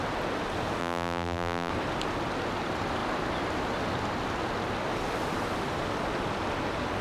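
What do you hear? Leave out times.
Mountain river rushing over rocky rapids: a steady, even rush of water.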